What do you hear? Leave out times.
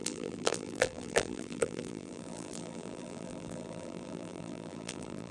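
Kitchen background: a steady hum with a faint tone, broken by scattered knocks and clatters of pans and utensils being handled.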